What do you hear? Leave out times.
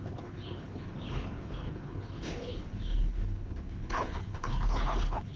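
Handling noise from working on a small LED driver circuit board on a workbench: light rubbing.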